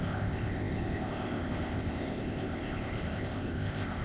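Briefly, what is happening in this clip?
Double-stack intermodal container cars rolling past at steady speed: a continuous loud rumble of steel wheels on rail, with a short high-pitched wheel squeal now and then.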